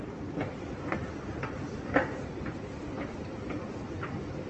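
Footsteps on the ribbed metal pallets of a moving walkway: a sharp click about twice a second, with one louder step a little before halfway and fainter steps near the end, over a steady low hum.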